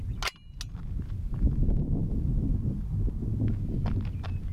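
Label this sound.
suppressed rifle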